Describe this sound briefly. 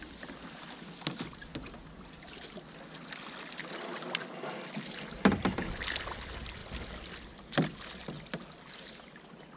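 Kayak paddling: paddle blades splashing in the water, with sharp knocks against the plastic hull now and then.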